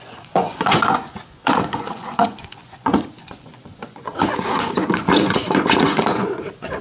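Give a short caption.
MicroJig clamp clicking and clinking, with wooden knocks, as it is fitted into the dovetail track of a plywood taper jig and screwed down on a board.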